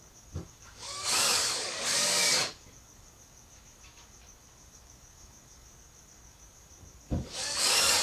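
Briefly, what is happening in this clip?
Cordless drill/driver driving screws through the door hinges into plywood.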